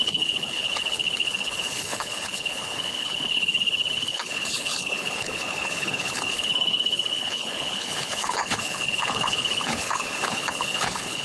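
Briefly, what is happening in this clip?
Steady high-pitched insect buzzing that wavers slightly in pitch and loudness, with scattered light clicks and taps.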